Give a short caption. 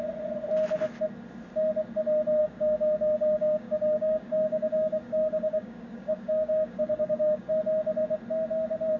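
Morse code from a 2-metre CW beacon (an Etherkit Si5351a on 144.278 MHz, downconverted to 24 MHz) heard as a single keyed tone in an SDR receiver's CW audio, switching on and off in dots and dashes. A steady low hum runs underneath.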